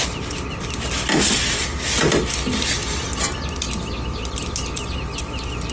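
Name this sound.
pizza peel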